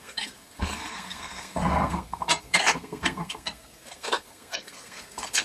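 Metal clicks and clanks from the steel end frame and height-adjustment chain of a homemade swingblade sawmill as the cut depth is set. A rough rasping rattle starts about half a second in and lasts about three seconds, and it is loudest in the middle.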